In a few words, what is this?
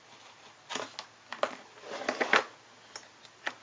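cardboard box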